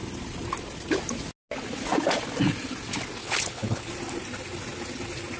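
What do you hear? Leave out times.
Shallow stream water trickling over rocks, with scattered splashes, patters and scrapes from hands and feet working in the water and mud.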